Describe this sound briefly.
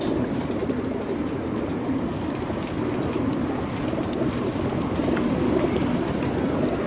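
A large flock of racing pigeons cooing together in the compartments of a transport trailer, a continuous low, dense cooing murmur. Scattered light clicks and taps sound through it.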